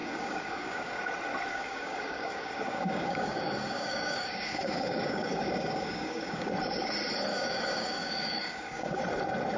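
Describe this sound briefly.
Scuba regulator breathing underwater.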